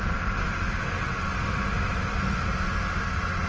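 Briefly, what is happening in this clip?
A small boat's engine running steadily while under way, a constant drone that does not change.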